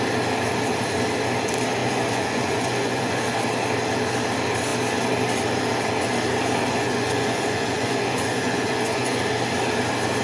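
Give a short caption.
A steady mechanical hum: a constant low drone with an even rush of noise that does not change.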